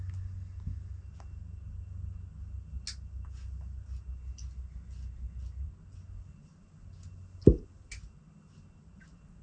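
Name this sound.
clicks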